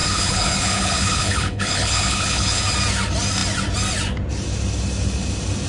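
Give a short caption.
Electric gear motors of a Huina 1594 RC excavator whining as it drives on its tracks and works its arm.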